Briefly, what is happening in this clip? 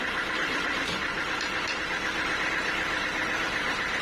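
Band sawmill running steadily with no wood in the cut, a continuous machine drone. Now and then sharp knocks ring out as the heavy teak log is levered and shifted on the saw carriage.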